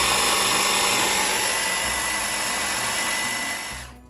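Handheld immersion blender with its chopper-bowl attachment running steadily, processing roasted red peppers, paprika, tomato paste and vinegar into a smooth paste. It stops about three and a half seconds in.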